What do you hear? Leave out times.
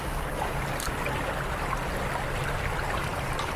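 Steady rushing of a small stream flowing past.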